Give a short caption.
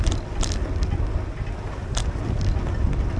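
Wind buffeting the microphone over a low rumble from a bicycle rolling along a cracked alley pavement, with scattered sharp clicks and rattles as it goes over bumps.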